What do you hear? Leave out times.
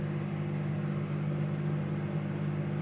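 Steady low electrical hum of a running machine, one unchanging drone made of several pitches, with a few faint clicks of a metal spoon stirring sauce in a plastic tub.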